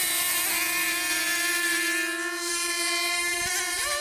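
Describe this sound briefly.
Radio-controlled racing boats running at speed, their engines a continuous high buzzing whine with brief pitch glides as boats pass.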